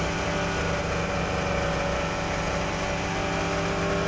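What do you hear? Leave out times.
Snowmobile engine accelerating.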